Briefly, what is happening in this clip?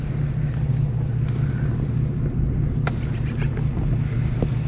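A steady low engine rumble.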